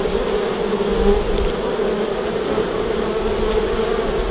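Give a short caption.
A mass of honey bees buzzing at a hive entrance: a steady, even hum.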